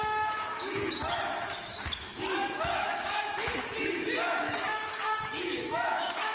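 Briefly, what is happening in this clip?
Basketball game in a sports hall.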